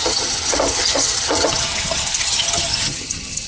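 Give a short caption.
Flour-coated herring pieces sizzling as they are laid into hot vegetable oil in a frying pan.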